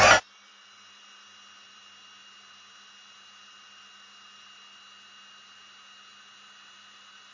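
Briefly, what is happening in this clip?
A heat embossing tool's blower.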